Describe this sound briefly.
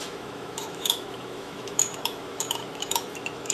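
A spoon clicking and tapping in short clusters while thick hot chili paste is spooned onto a stir-fry of rice cakes and bok choy, over a steady low hum.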